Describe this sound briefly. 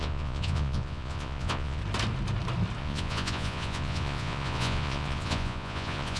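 Hail and heavy rain pelting a car's roof and windshield, heard from inside the cabin: a dense, very loud clatter of sharp hits, with a steady low hum underneath.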